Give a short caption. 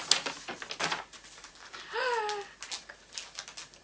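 Paper and plastic packaging rustling and crinkling as it is handled.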